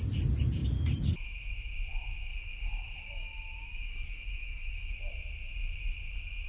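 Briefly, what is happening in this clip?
Insects buzzing steadily beside a swampy reed channel.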